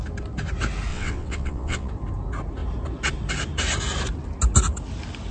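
Light scratchy rubbing with scattered small clicks from a hand brushing over the ridged paper cone of a Pioneer S-180A woofer. There is a sharper click about four and a half seconds in.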